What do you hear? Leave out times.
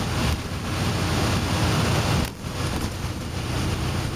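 Volvo B7RLE bus's six-cylinder diesel engine and drivetrain, heard from inside the saloon while the bus is under way.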